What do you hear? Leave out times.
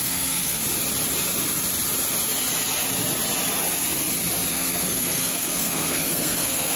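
Pressure-washer wand spraying water onto a car's wheel and tyre.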